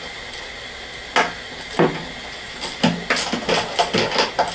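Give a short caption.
Clicks and clinks of a socket wrench being worked on the snowblower's metal.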